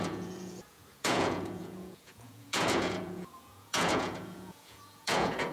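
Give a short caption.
A hammer strikes a flat bar held against the bent chrome grille of a 1966 Chevy Biscayne, knocking the grille bars back into line.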